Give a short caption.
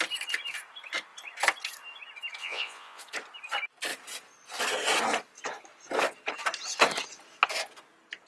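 Scattered clunks, clicks and rattles of hands handling the plastic fan shroud and radiator parts.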